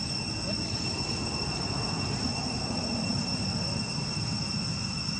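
Insects droning in one steady high-pitched whine over a low background rumble, with a single sharp click just after the start.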